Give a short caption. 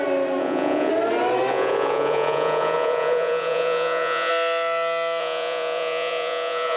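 ACA Allertor 125 rotating electromechanical warning siren sounding the wailing Attack signal.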